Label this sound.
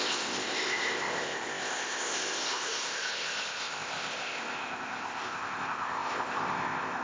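jet engine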